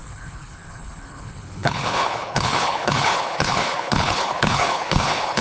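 Ten rapid 9mm pistol shots from a SIG P365 XMacro TacOps, starting about one and a half seconds in and coming about two a second, each with an echoing tail.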